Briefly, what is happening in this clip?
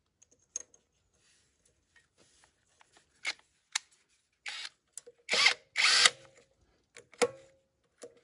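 Light metallic clicks and taps as parts of a tractor's axle seal housing are handled and fitted.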